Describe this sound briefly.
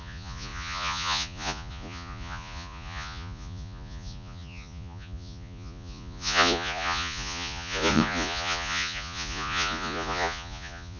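Muddy water trickling and sloshing at the mouth of a culvert pipe, broken by irregular splashes from boots and gloved hands working in the shallow water.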